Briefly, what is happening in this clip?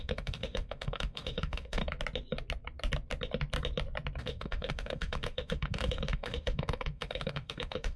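Continuous fast typing on an FL Esports CMK98 full-size mechanical keyboard fitted with Kailh Box Red linear switches and PBT SA-profile keycaps, heard close up as a dense, steady run of keystroke clacks. The sound is not too loud and a little listless, lacking oomph.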